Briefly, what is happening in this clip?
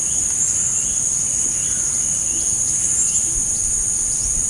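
Steady high-pitched drone of a chorus of crickets and cicadas.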